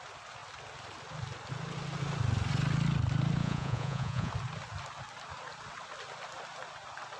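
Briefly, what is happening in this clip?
Steady hiss of light rain falling.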